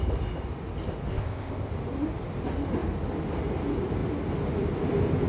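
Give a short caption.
Hankyu Takarazuka Line train running, heard from inside the car by the doors: a steady rumble of wheels on rails with some clatter.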